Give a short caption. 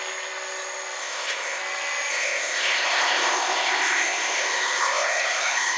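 Radio-controlled scale Airwolf helicopter in flight.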